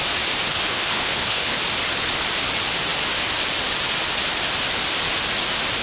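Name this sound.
white noise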